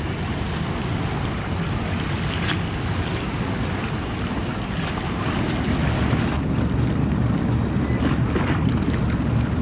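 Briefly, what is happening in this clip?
Wind on the microphone and water washing at the waterline, under a low steady drone from a passing car ferry.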